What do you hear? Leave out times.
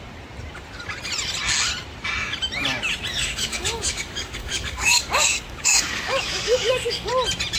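Australian ringneck parrots calling at close range.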